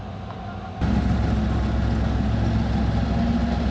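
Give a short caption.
2M62U diesel locomotive's engine running, with a steady whine over the low engine note.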